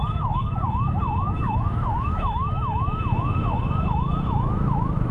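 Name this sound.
siren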